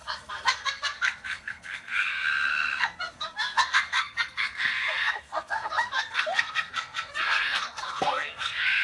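Guinea pigs making quick high-pitched squeaks and chatter, over a dense run of rapid small clicks.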